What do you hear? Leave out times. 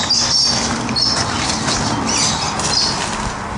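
Birds chirping in short, high bursts repeated about a dozen times.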